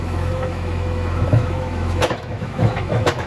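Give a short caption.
JCB 3DX backhoe loader's diesel engine running steadily, with a steady whine over it and scattered knocks from the working bucket.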